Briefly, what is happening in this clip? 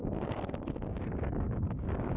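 Strong sea wind buffeting the microphone in gusts, a loud rumbling noise.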